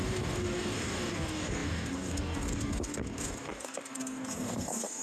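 Garbage truck engine running at a steady raised pitch over a heavy low rumble. Sharp cracks and knocks come in from about halfway, and the low rumble cuts off suddenly near the end.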